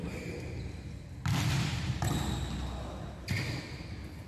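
A volleyball being struck and bouncing during practice: three sharp hits, the loudest about one and a half seconds in, another just after two seconds and a softer one about three and a half seconds in, each ringing on in the big hall's echo.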